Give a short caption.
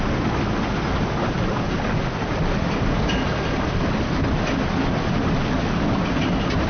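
Water splashing and churning steadily around the steel frame and wheels of a boat-lift carriage as it runs through the canal, with a few faint clicks.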